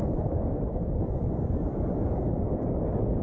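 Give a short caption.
Steady low rumble of a car driving, the road and wind noise of the moving vehicle.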